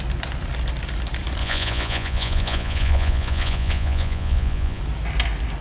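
Small clear plastic accessory bags crinkling and rustling as they are handled, with scattered small clicks and crackles, over a low steady rumble.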